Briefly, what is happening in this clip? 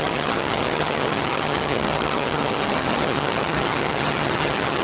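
Heavy storm surf breaking on basalt rocks: a steady roar of white water that swells louder several times as big waves crash. Some wind buffets the microphone.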